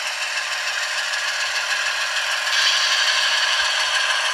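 Atlas HO-scale model train, a PRR H16-44 diesel pulling freight cars, running along the track with a steady rattle of wheels on rail. It gets a little louder past halfway as the train comes close.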